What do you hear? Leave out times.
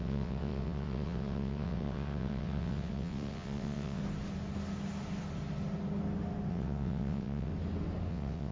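Boat outboard motor running steadily at speed, with water rushing along the hull and wind on the microphone.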